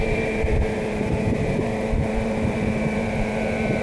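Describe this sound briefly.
Scale MD 369 RC helicopter in flight.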